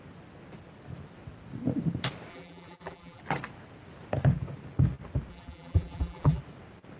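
Clear acrylic stamp block tapping onto an ink pad, inking a rubber flower stamp: a handful of light clicks and taps, starting about one and a half seconds in and spread over the next five seconds.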